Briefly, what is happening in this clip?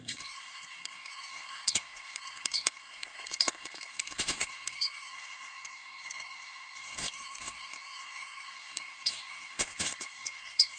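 Plastic parts of a baby high chair clicking and knocking together as the tubular legs and backrest are handled and fitted. The clicks come irregularly, over a steady high-pitched whine.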